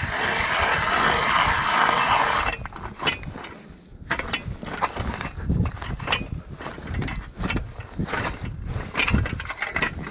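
Ice auger boring through thin first ice: a steady grinding scrape for about three and a half seconds, then a series of irregular knocks and crunches of ice as the auger is worked and lifted out of the hole.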